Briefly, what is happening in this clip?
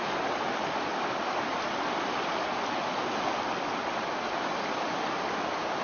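Steady rush of the Penobscot River's fast current running over rocks along the shore.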